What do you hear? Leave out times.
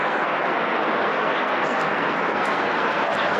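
Steady outdoor background noise with a few faint, short chirps of small backyard birds at a feeder.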